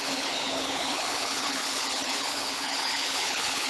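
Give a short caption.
Steady rushing shipboard machinery and ventilation noise with a low hum and a faint high whine that dips and rises, in the compartment where the arresting-gear cable is being worked on.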